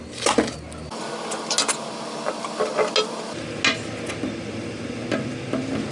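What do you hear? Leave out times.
Hands handling cardboard and a plastic capsule on a tabletop: scattered taps, clicks and rustles.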